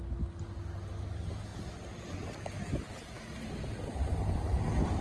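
Car tyres hissing on a wet road with rumble and wind from the open window as the car drives over a railway level crossing, getting louder near the end.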